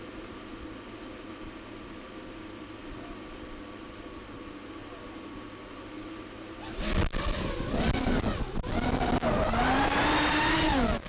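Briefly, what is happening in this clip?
FPV racing quadcopter's brushless motors and propellers humming steadily at idle.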